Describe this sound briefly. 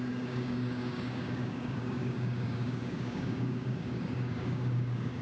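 Double-stack container train's loaded well cars rolling steadily past close by: a loud, continuous rumble of steel wheels on rail.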